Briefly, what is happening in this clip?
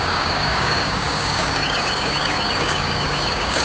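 Outdoor ambience: a steady, high, thin insect-like buzz over a low rumble.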